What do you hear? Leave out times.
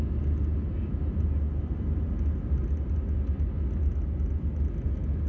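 Airbus A321 jet engines at takeoff thrust with the rumble of the takeoff roll, heard inside the cabin over the wing as a loud, steady, deep rumble.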